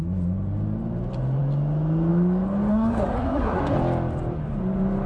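BMW M2's N55 turbocharged straight-six, running a catless downpipe, pulling hard under acceleration, heard from inside the cabin. The engine note climbs steadily for about three seconds, drops with an upshift of the manual gearbox about three and a half seconds in, then climbs again.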